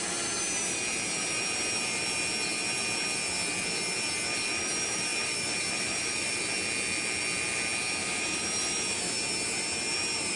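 Dremel rotary tool spinning a polishing wheel against the steel parts of a .22 revolver: a steady high whine over a hiss, its pitch dipping briefly near the end.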